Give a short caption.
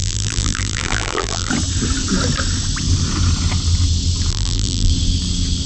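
Low water sloshing and a few small splashes as an arm reaches into a submerged hole under a creek rock, over a steady background hiss.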